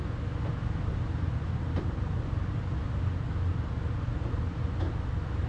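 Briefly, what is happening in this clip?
A steady low rumble runs throughout. Over it come a few faint, scattered clicks and taps as window-regulator parts are handled and fitted inside a pickup's door.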